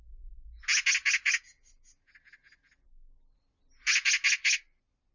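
Oriental magpie giving harsh chattering calls: a loud rapid run of four or five notes about half a second in, a softer short chatter after it, and a second loud run of four or five notes near the end.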